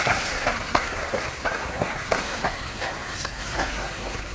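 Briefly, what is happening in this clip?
A dog wading through a shallow pond.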